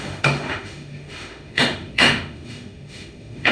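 A plastic tarpaulin rustling as its edge is gripped and tugged, with four sharp snaps of the sheet; the middle two and the last are loudest.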